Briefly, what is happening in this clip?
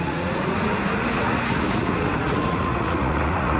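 Two turbocharged Isuzu Impulses launching from a drag strip start line side by side.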